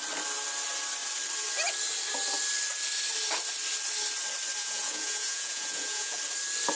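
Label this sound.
power tool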